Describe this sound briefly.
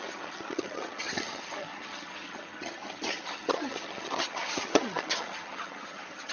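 A tennis rally on a clay court.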